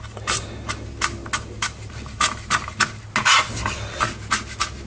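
Kitchen knife slicing a garlic clove on a cutting board: light, irregular taps of the blade striking the board, about two or three a second.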